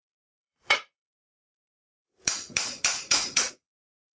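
Hammer blows on a motorcycle front brake caliper, driving out its pins: a single strike about half a second in, a quick run of about five strikes, then three more near the end.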